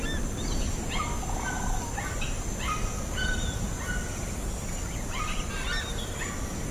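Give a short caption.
Forest ambience: a steady high insect drone under many short, repeated bird chirps.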